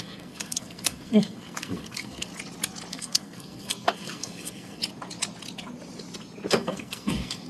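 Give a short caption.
Close-miked eating sounds of people biting and chewing spicy fried chicken drumsticks.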